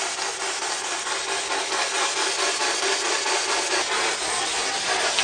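Spirit box sweeping through radio stations: a steady hiss of radio static, chopped by quick, even steps as the tuner jumps from station to station.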